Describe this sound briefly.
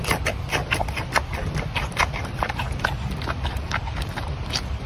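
Giant panda biting and chewing butternut squash.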